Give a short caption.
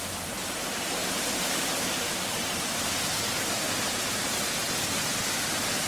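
Ceccato Hydrus Tech rollover car wash gantry at work, its large spinning wet brushes scrubbing a van under water spray: a loud, steady, dense hiss with a faint machine hum underneath.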